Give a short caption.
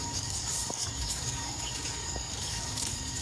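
Insects chirping in a fast, steady, high-pitched pulsing trill.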